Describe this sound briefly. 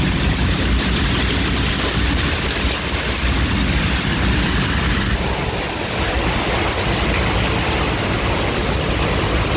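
Wind and heavy rain at the height of a hurricane: a steady rushing noise that swells in gusts a few times, over a low rumble.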